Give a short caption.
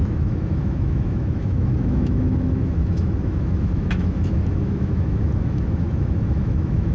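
Steady low rumble of engine and airflow noise inside the cabin of a Boeing 787-9 airliner.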